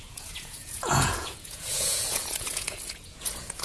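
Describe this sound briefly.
Hands digging in wet mud at a shallow water-filled hole: squelching, scattered small clicks and light splashes of muddy water.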